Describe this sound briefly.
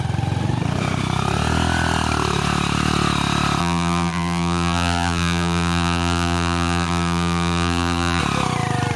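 Hero Honda single-cylinder four-stroke motorcycle engine running while the bike is ridden, with wind rumble on the microphone.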